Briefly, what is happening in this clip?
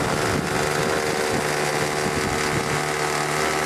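X-1 pocket bike's small two-stroke engine running under way, its pitch falling and rising as the throttle is eased and opened.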